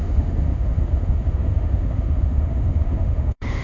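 Low, steady rumble inside the cabin of a parked 2022 Hyundai Kona, cut off for an instant near the end.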